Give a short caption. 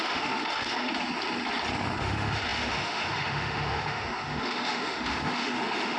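Diesel construction machinery running, a self-loading concrete mixer and a backhoe loader: a steady noisy engine rumble with frequent mechanical clanks and rattles.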